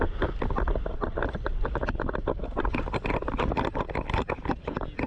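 Water splashing and slapping in many quick, irregular splashes, several a second, as a swimmer moves through choppy water against an inflatable boat's hull.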